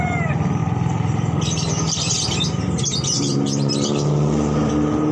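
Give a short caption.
Caged birds, lovebirds among them, chirping in repeated bursts over a steady low rumble.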